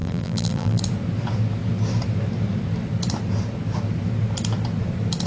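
Computer mouse and keyboard clicks: about five sharp clicks, several in quick pairs, over a low steady hum.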